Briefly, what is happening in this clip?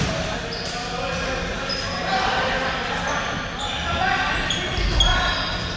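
Sounds of an indoor futsal game in a large echoing hall: players' voices calling across the court and the ball knocking on the wooden floor, with scattered sharp thuds of kicks.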